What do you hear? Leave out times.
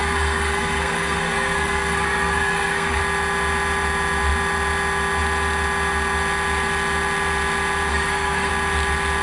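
Multirotor drone's motors and propellers whining steadily, heard through the camera on board, with a flickering wind rumble on the microphone underneath.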